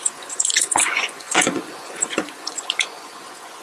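Close-miked squishing and crackling of a fried chicken burger as it is squeezed and pulled apart by hand: soft wet sounds from the bun and sauce and crisp crackles from the breaded patty. The loudest crunch comes about one and a half seconds in.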